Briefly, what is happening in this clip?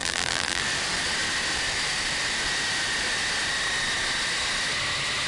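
Dirt modified race car's big-block Chevrolet V8 running hard, heard from inside the car as a loud, even wash of engine noise.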